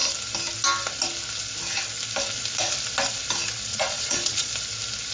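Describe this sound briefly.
Chopped onions frying in a stainless steel saucepan, sizzling, while a metal spoon stirs and scrapes against the pot.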